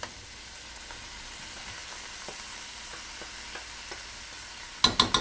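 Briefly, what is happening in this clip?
Drained boiled potato chunks tumbling into a pot of hot melted butter, with a steady sizzle and scattered small knocks.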